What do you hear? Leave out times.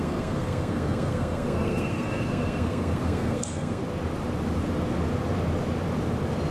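Steady hum and hiss.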